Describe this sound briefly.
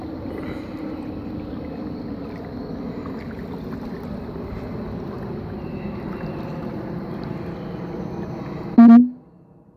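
Steady rush of flowing river water.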